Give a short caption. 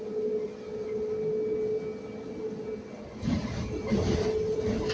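Cabin sound of a Proterra Catalyst E2 battery-electric bus under way: a steady whine from the electric drivetrain over road rumble and rattles.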